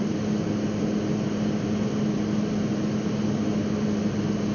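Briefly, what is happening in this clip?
An uncrewed jet aircraft's engine noise swells and fades as it climbs past after takeoff.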